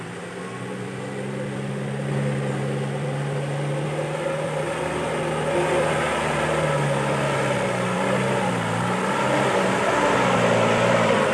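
Mitsubishi PS100 'umplung' truck's diesel engine running as the truck pulls slowly up onto the road, a steady drone growing louder as it nears; its pitch dips and comes back up about eight and a half seconds in.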